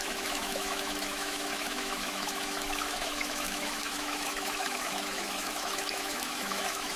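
Aquarium water trickling and splashing steadily, over a low, steady hum.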